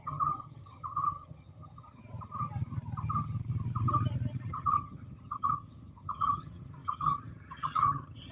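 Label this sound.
bird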